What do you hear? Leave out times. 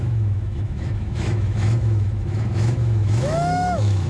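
1978 Chevrolet pickup's V8 engine running.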